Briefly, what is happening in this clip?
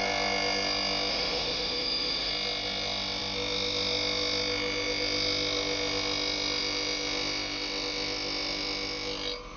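Bench grinder with a diamond wheel grinding the flute of a milling cutter: a steady, loud, high hissing grind over the motor's hum.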